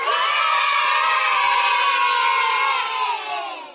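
A group of voices, likely children, cheering together in one long shout that drifts slightly down in pitch and fades out near the end.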